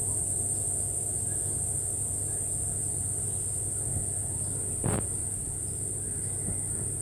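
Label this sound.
insects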